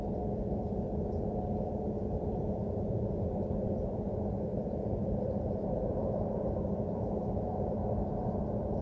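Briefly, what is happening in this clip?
Industrial plant equipment giving off a steady, engine-like roar with several steady humming tones in it, which the uploader takes for failing equipment.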